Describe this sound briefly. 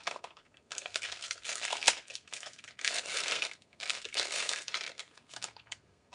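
Clear plastic piping bag crinkling in irregular bursts with short pauses as it is handled and filled with spackling paste, scooped in with a wooden popsicle stick.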